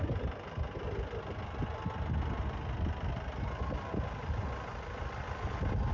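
Off-road jeep engine running steadily, a little louder near the end.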